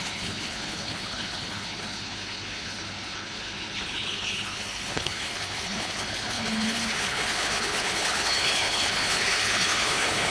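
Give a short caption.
N-scale model train running on the layout track: a steady whirr from the small locomotive motor and the wheels on the rails, with a few faint clicks.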